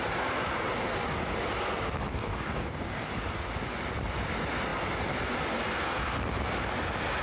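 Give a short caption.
Intermodal freight train, lorry trailers and tank containers on flat wagons, approaching and passing close by at speed.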